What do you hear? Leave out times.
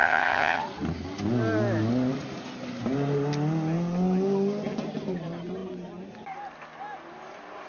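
Maruti Suzuki Gypsy rally cars' four-cylinder petrol engines revving hard, the pitch climbing and dropping with each gear change and lift of the throttle.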